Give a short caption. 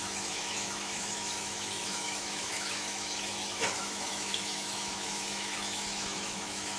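Home aquarium aeration: a steady hiss of bubbles and running water in the tank, over a constant low electric hum.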